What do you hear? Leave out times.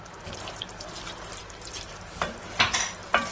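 A wooden spoon stirring and scraping minced-beef ragù in an enamelled cast-iron pan while it sizzles, with a metal fork clinking and scraping inside a small metal bowl.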